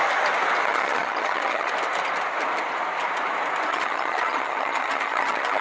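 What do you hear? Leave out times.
Vintage O-scale brass Consolidation steam locomotive and its passenger cars running on outside-third-rail track: a steady rolling rumble of wheels on the rails, dotted with many small clicks.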